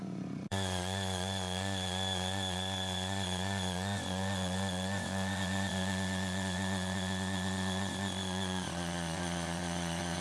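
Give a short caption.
Small petrol engine of a CY80 mini power tiller running steadily as its rotary tines work through weedy soil.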